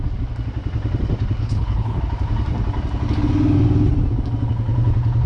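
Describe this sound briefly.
Motorcycle running while being ridden: a loud, steady low rumble with road noise.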